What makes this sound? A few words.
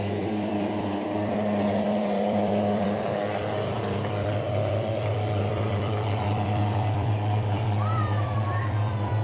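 fogging machine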